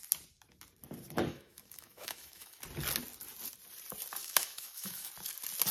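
Clear plastic shrink-wrap crinkling and tearing as it is pulled off a boxed set of hardback books, with dull knocks from handling the box and books, the loudest about a second in.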